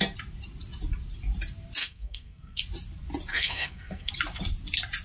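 Close-miked eating by hand: fingers squishing rice into chicken gravy, with wet mouth clicks and chewing, as a scatter of short sounds. The sharpest click comes about two seconds in.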